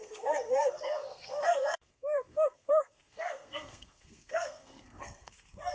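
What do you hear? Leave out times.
A dog barking over and over: a quick run of barks.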